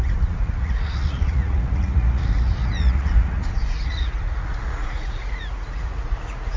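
Short, high, falling bird call notes repeating every second or so over a steady low rumble of wind on the microphone.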